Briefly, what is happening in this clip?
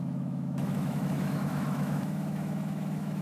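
A car engine running at steady highway speed, heard from inside the cabin with wind and road noise.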